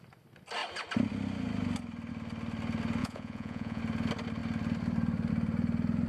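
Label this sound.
motorcycle engine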